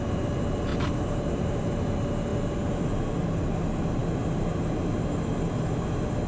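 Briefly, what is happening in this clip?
Steady cabin drone of a Cessna Citation Mustang in flight, its twin turbofan engines and the rushing airflow blending into an even noise with a faint high whine.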